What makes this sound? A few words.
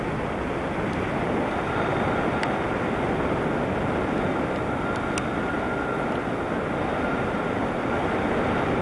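wind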